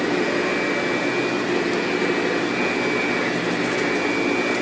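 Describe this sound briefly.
Eureka The Boss 5-amp upright vacuum cleaner running steadily with a high whine over its motor noise.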